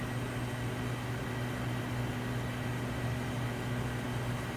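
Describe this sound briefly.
Steady low mechanical hum with a few constant tones over a faint hiss, unchanging throughout.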